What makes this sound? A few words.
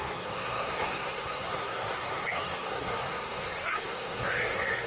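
lion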